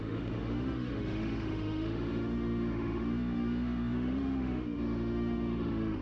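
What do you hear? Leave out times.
Single-cylinder four-stroke trail motorcycle engine running under load. Its revs rise and fall several times.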